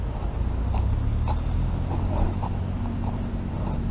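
Footsteps on a sandy, leaf-strewn path, as faint irregular crunches over a low rumble on the microphone.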